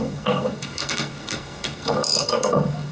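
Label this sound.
car engine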